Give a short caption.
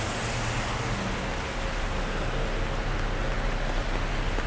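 Steady rain with a low, constant rumble of city traffic underneath.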